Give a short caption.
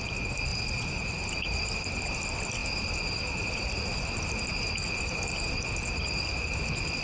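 Crickets chirring steadily in a night chorus at one unchanging high pitch, over a low, even rush of running water from a small garden fountain.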